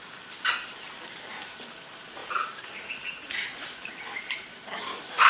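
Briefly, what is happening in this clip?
Macaques giving short, harsh calls in separate bursts, one with its mouth wide open in a threat face.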